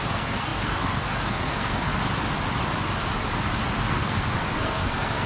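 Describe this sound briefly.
Steady, even rush of flowing river water, with no breaks or changes.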